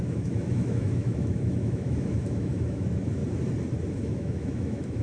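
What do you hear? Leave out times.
Iveco Stralis 570XP lorry on the motorway, its Cursor 13 inline-six diesel and tyre noise making a steady low drone at constant cruising speed.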